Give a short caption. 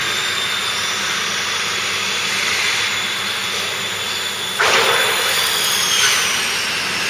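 1:10-scale electric RC cars racing, their motors giving a high whine whose pitch rises and falls as they speed up and slow down.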